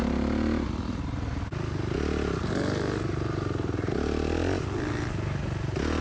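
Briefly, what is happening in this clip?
Dirt bike engine running hard on a trail.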